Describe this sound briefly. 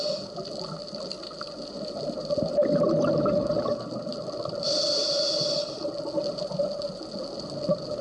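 Scuba diver breathing through a regulator underwater.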